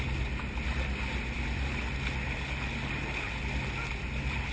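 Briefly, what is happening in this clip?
Steady rush of water and wind at the bow of a boat under way, over a low, even hum.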